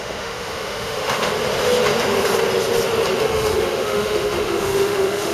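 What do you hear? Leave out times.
Blue Keikyu electric train running past close by.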